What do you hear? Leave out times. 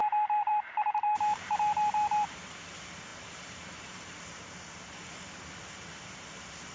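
Telephone line tones: rapid beeping tone pulses in uneven groups.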